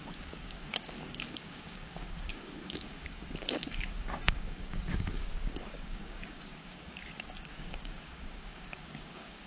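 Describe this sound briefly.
Soft mouth and swallowing sounds with scattered small clicks as a man drinks water running from a cut water vine held over his mouth. A steady high-pitched insect drone continues underneath.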